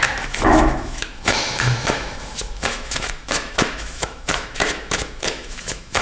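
A deck of tarot cards being shuffled by hand, the cards slapping against each other in quick, irregular clicks, several a second.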